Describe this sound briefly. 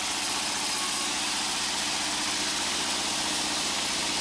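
Band sawmill machinery running steadily: a loud, continuous mechanical noise with no breaks.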